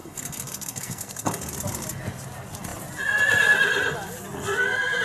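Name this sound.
horse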